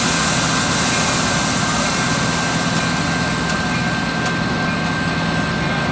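Metra diesel commuter train standing at the platform, its locomotive running with a steady low drone and a thin, steady high whine.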